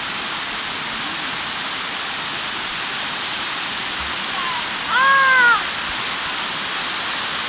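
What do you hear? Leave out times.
Waterfall rushing steadily into its plunge pool.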